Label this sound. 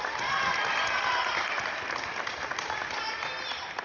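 crowd cheering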